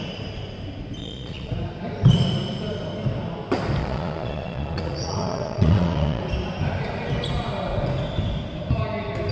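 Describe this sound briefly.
Badminton doubles rally: sharp racket hits on the shuttlecock and short squeaks of court shoes on the floor, echoing in a large hall.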